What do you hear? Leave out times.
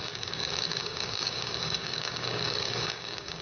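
Stick (shielded metal arc) welding with a 6013 coated electrode: the arc crackles and sizzles steadily as the bead is run. The even sound is the sign of an arc held at the right length.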